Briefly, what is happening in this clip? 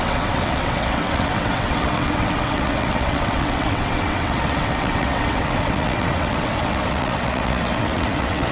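Heavy semi-truck's diesel engine running steadily as it slowly hauls an oversize load past, a constant hum with no sudden changes.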